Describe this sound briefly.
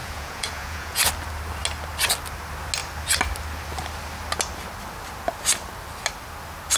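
A ferro rod scraped again and again with the blade of a Condor Bushcraft Parang.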